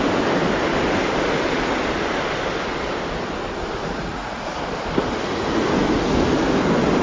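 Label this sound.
ocean surf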